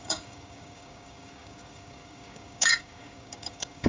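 An open-end spanner working two locked nuts on a cylinder-head stud that has broken loose and is turning out: scattered metal clinks as the spanner is reset, a click just after the start, a louder clink near three seconds, a few light ticks, then a sharp knock near the end.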